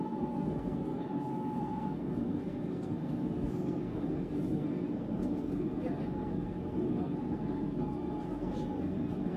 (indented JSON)
{
  "title": "berlin, inside suburban train",
  "date": "2009-04-29 20:20:00",
  "description": "recorded nov 14th, 2008.",
  "latitude": "52.44",
  "longitude": "13.23",
  "altitude": "44",
  "timezone": "GMT+1"
}